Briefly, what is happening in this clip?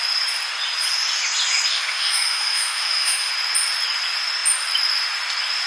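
Pre-dawn tropical insect chorus, with crickets trilling on one continuous high note over a dense hiss of calls.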